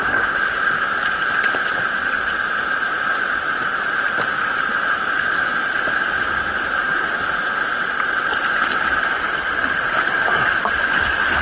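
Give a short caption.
Steady rush of creek water running through a rapid, heard from a kayak on the river, with a few sharp clicks here and there.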